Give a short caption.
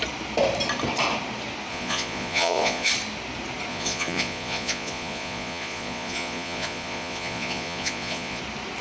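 A metal spoon and fork clink and scrape against a ceramic plate during eating, in quick irregular clusters of clicks.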